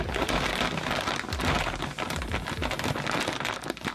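Snack bag being handled, its plastic packaging crinkling and rustling in a dense, steady crackle.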